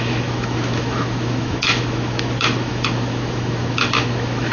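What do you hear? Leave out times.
A steady low hum, with a handful of sharp clicks and taps as a plastic fuel line and forceps are worked against a chainsaw's plastic housing.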